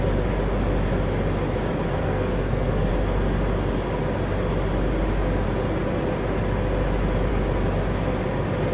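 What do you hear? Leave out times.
Steady drone of a passenger ferry's engines heard on board during the crossing.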